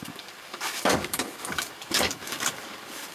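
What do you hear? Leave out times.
Irregular light taps and clicks.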